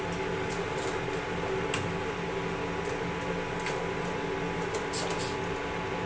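Induction cooktop humming steadily under a steel saucepan of simmering milk tea, with a few light clinks of a steel spoon stirring against the pan, a cluster of them about five seconds in.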